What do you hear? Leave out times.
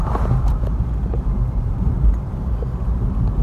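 A car driving along a road, heard from inside the cabin: a steady low rumble of engine and tyre noise.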